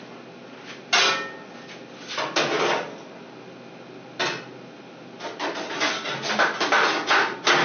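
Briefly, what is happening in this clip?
Sheet-steel replacement floor pan for a 1963 Chevy C10 cab being set in and worked into place, with irregular metal knocks, clanks and taps, some ringing briefly.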